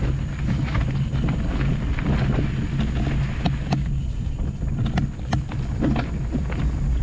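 Mountain bike riding fast downhill over a rough dirt trail: steady wind buffeting on the microphone, with frequent sharp clicks and rattles from the bike jolting over the ground.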